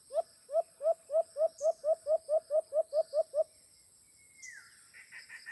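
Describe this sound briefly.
White-eared brown dove calling.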